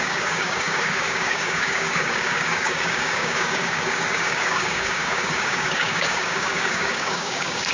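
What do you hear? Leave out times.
Water swishing and trickling in a plastic gold pan as it is swirled and tipped to wash gravel out, over a steady background hiss, with a few light clicks of gravel.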